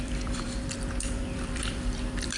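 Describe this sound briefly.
Chopsticks clicking and scraping against a ceramic bowl of instant noodles several times.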